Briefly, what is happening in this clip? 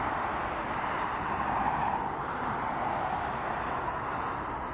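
Aircraft engines running at an airport.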